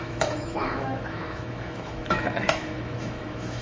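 Metal carving knife and fork clinking against an enamelled cast-iron Dutch oven while a roast chicken is carved: a few short sharp clinks, two near the start and two more a little past the middle.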